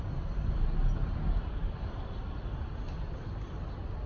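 Street traffic noise: a steady low rumble of vehicles on the road, swelling slightly about a second in.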